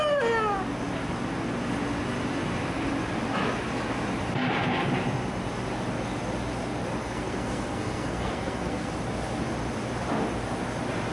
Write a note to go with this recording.
In the Market, Chicken sounds, Sony Hi-MD MZ-RH1 +Sony ECM-MS907